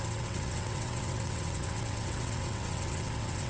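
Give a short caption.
A boat's engine running steadily under way, holding one constant speed with a deep, even drone.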